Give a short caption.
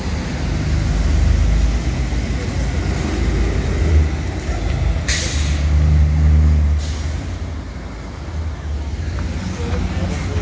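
Engines of Blue Bird Vision school buses running as the buses pull past at low speed: a deep rumble that swells and eases several times.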